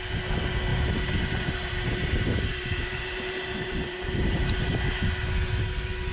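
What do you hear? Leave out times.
Wind buffeting the microphone in uneven low gusts, over a steady faint hum.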